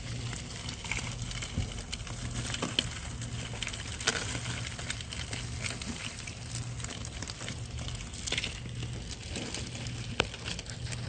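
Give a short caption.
Discoid roaches munching on an ear of corn on the cob: a faint, dense crackle of many tiny clicks as they bite into the kernels, with a few louder ticks here and there. Under it runs a low, evenly pulsing hum.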